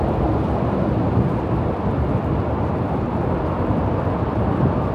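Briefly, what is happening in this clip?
Steady rushing wind and road noise from a moving bicycle, picked up by a chest-mounted camera's microphone.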